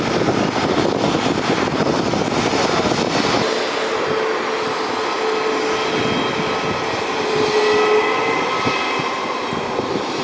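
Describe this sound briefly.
Jet airliner engines at high power on a takeoff roll: a loud, steady rush.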